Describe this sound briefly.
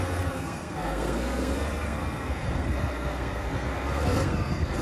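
Caterpillar 990 wheel loader's V12 diesel engine working under load, a steady low drone with its revs rising and falling.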